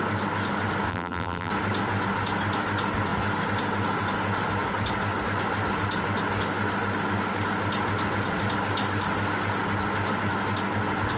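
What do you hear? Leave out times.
Graphite pencil working on paper: many short, irregular ticks and scratches as strokes and dots are drawn. A steady low hum runs underneath.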